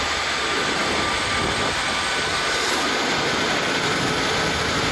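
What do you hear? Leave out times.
A train's diesel engine running with a low steady hum that grows gradually louder, over a wash of rail and wind noise.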